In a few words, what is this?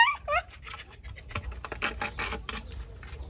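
dog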